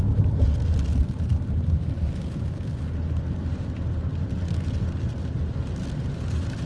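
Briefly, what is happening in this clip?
Steady low rumble of wind and road noise inside a moving car's cabin during a windstorm, with faint rain patter on the car.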